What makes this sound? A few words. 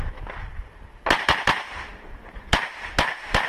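gunshot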